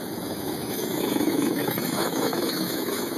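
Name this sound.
freight train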